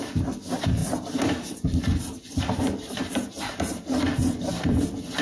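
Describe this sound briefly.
Sewer inspection camera being pushed through a drain pipe: dense, irregular clicking, scraping and knocking of the camera head and push cable in the pipe.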